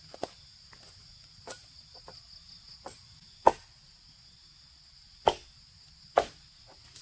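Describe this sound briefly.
A steady chorus of insects shrilling on one high, finely pulsing note. Irregular sharp knocks and taps fall over it.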